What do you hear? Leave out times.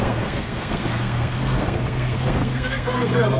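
Twin Mercury Verado 350 outboard engines running at speed while the boat is put through turns: a steady engine hum under rushing water from the hull and wake, with wind buffeting the microphone.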